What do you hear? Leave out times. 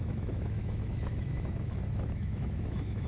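Motorcycle engine running steadily at cruising speed, a loud low drone, with wind rushing over the microphone.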